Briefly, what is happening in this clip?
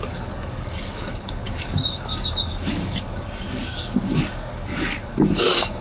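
Fingers rubbing and scraping rice and curry across a banana leaf: faint, scattered soft scrapes.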